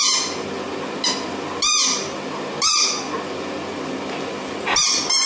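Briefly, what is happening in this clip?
A dog chewing a squeaky toy, squeezing out dozens of short, high squeaks, often in quick runs of several with brief pauses between.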